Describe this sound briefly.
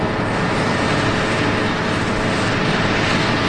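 John Deere 8RX 410 four-track tractor running steadily under load while pulling a 36-row DB60 corn planter.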